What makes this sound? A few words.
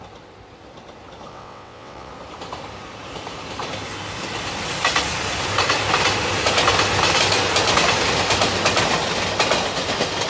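train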